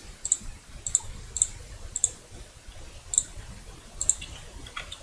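Computer mouse buttons clicking, short sharp clicks often in close pairs at irregular intervals, with a quicker run of clicks about four and a half seconds in.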